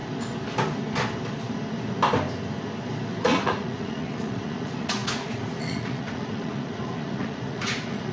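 Kitchen clatter: about eight sharp knocks and clicks at uneven intervals, some in quick pairs, over a steady hiss.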